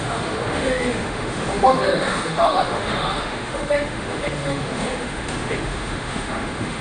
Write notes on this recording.
London Gatwick airport, walk to the shuttle station. (Sony PCM D50, OKM2 binaural)